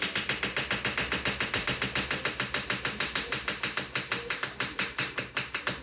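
Kitchen knife rapidly chopping an onion on a wooden chopping board: a fast, even run of about seven chops a second that stops near the end.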